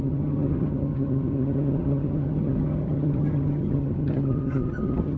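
Cat D5K2 crawler dozer's diesel engine running steadily under working load, its pitch wavering slightly, with a few light clinks near the end.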